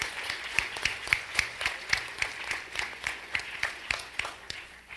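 Audience applauding, with a run of sharp nearby claps at about three to four a second standing out over the general clapping, dying away near the end.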